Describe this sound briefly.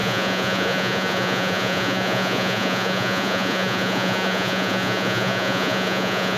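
Steady, loud drone of factory machinery: a constant hum with several fixed tones over a dense mechanical noise.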